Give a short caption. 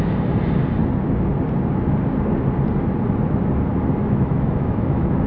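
Steady low background rumble.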